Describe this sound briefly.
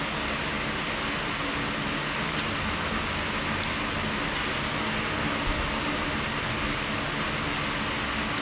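Steady machine hum with an even hiss, like a running fan, with a few faint clicks and light knocks.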